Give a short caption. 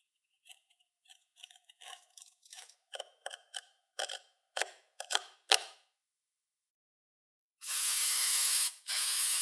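Light crackles and clicks of a hobby knife cutting masking tape, coming faster and faster. After a short pause, sandable primer is sprayed onto the metal parts.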